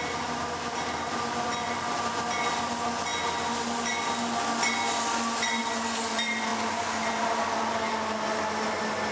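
CSX freight train led by two GE diesel locomotives passing close by, engines running with a steady drone that grows slightly louder as the lead unit reaches the microphone. Short high-pitched tones recur through the first half.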